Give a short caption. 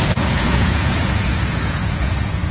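Rumble and clatter of a CSX freight train's open-top hopper cars rolling past on the rails, fading steadily as the train moves away.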